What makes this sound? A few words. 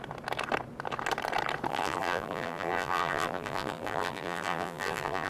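snack wrapper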